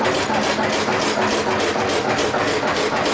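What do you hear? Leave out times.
Lister CS stationary diesel engine running slowly and evenly on waste vegetable oil, set to its low-compression position, with a steady, regular beat of knocks.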